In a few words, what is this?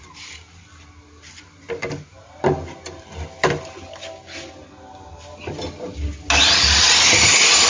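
angle grinder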